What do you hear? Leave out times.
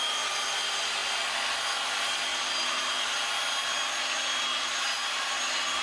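Electric sheep-shearing clippers running steadily with a high whine as they cut through the fleece. The cutters are dulled from running into a metal ear tag and are bogging down.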